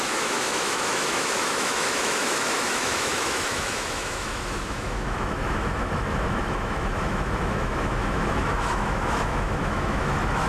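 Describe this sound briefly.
Ocean waves washing over a rocky, pebbly shore: a steady rushing surf hiss.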